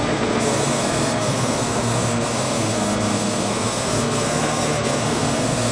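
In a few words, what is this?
spray gun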